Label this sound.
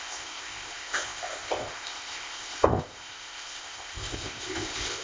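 frying pan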